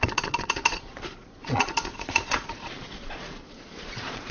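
Popped popcorn rattling and tumbling out of a glass microwave popcorn popper onto a paper plate, in two main bursts of rustling with light clinks of the glass bowl.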